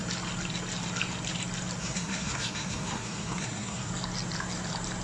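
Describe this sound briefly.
Wire whisk stirring a thickening chocolate pudding mixture in a pot, a faint liquid swishing with small clicks of the whisk against the pan over a low steady hum.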